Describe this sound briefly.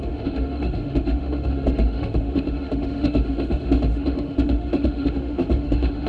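Railroad speeder (track motor car) running along the rails, its small engine giving a steady drone with heavy low rumble and irregular clicks and rattles.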